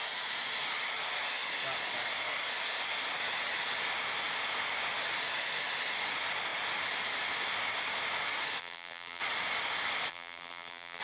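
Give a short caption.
Hair dryer blowing steadily over a watercolour painting, drying the wet paint.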